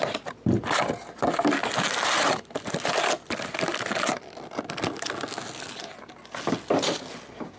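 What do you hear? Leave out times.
Foil trading-card packs crinkling and rustling in irregular bursts as they are handled and pulled from Marvel Now boxes, with wrapper tearing now and then.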